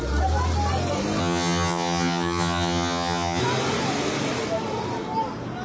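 A motor vehicle driving past close by, its engine rising steadily in pitch as it speeds up, with a deep rumble in the first two seconds; the noise fades away about five seconds in. Crowd voices carry on underneath.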